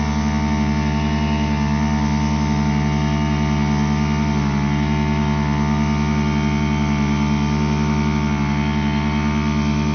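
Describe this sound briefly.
A small petrol lawn-equipment engine running steadily at one constant speed, its pitch unchanging throughout.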